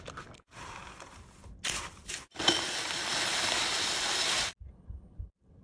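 Crisp baked granola (oats, nuts and seeds) crunching and rustling as a spatula stirs it on a parchment-lined pan, then a steady rushing rattle for about two seconds as it is poured off parchment paper into a glass jar, cutting off abruptly.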